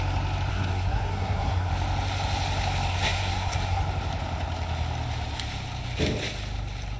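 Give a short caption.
Engine running with a steady low hum.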